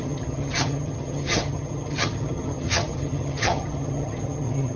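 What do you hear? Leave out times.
Chef's knife chopping green onions on a plastic cutting board.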